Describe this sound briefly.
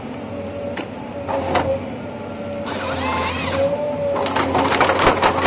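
Harvester head on a tracked excavator working a felled pine trunk: a steady hydraulic whine under repeated bursts of motor whine that rise and fall in pitch as the feed rollers drive the trunk.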